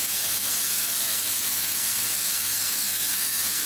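Steady hiss of the vacuum pump pulling air through the home-made vacuum clamp fixture, which is still leaking at the seal, over a faint low hum.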